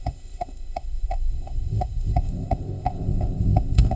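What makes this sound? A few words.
turn signal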